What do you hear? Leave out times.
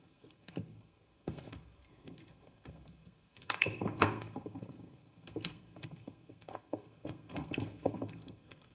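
Small clicks, taps and scrapes of plastic on plastic and metal as a seal ring is worked onto the piston head of a 12 V tire-inflator air compressor.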